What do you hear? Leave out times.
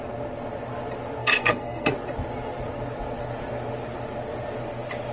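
Metal kitchen knife clinking against a glass baking dish while cutting cake.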